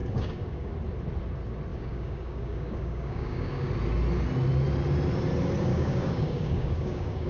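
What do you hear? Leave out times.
DAF DB250LF double-decker bus's diesel engine worked hard under way, heard from the upper deck: its note climbs and drops several times as it accelerates and changes gear. A few sharp knocks come from the body now and then.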